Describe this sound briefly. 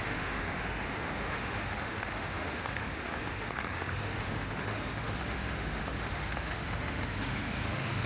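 Heavy rain falling steadily, a continuous hiss, with a low engine hum underneath.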